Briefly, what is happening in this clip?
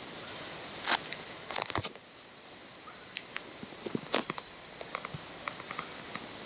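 A chorus of forest insects trilling steadily at a high pitch.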